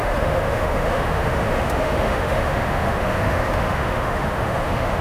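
Steady low rumble of distant road traffic, with a faint steady hum over it.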